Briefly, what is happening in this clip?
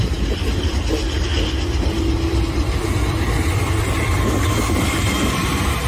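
Diesel-electric locomotives passing close by on the track: a steady low engine rumble with wheel noise on the rails, easing off as the last unit goes by.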